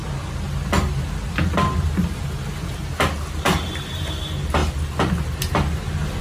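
Hands rubbing spice paste into fish pieces in an earthenware pot, with about seven irregular sharp knocks and clicks as the hands and the clay pot knock against each other.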